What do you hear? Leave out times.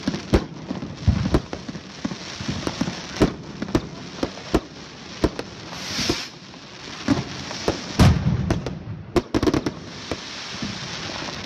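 Fireworks going off: a dense, irregular run of bangs and pops over continuous crackling.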